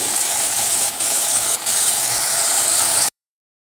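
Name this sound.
frying food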